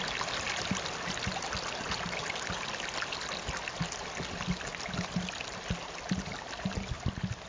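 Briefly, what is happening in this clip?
Flowing stream water, a steady rushing hiss.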